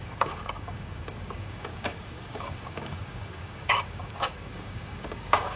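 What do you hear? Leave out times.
Small hand tool clicking and tapping against the screws and blade disc of a robotic lawnmower's cutting deck as its blades are worked on.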